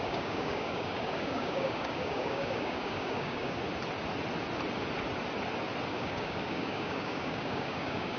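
Steady rushing of running water, with a few faint high ticks.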